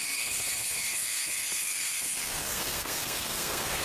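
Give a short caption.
A few light knocks.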